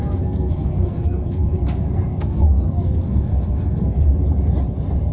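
Steady low rumble of a passenger train running, heard from inside the carriage, with scattered light clicks.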